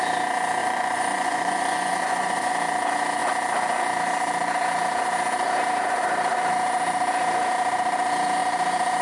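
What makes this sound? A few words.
air compressor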